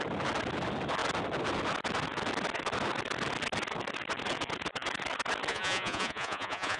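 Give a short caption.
Strong wind of about 50 miles an hour buffeting the microphone: a loud, continuous rush with a heavy low rumble.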